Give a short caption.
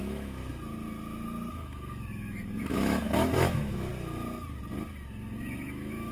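ATV engine revving under throttle as the quad is ridden through brush and mud, its pitch rising and falling.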